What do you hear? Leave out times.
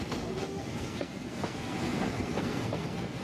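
Pair of English Electric Class 50 diesel locomotives hauling a train at speed, heard from just behind them: steady running with wheels clicking over the rail joints.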